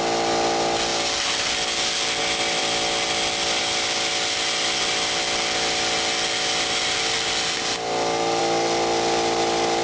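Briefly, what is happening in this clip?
Thermal Dynamics Pakmaster 50XL plasma cutter cutting quarter-inch angle iron.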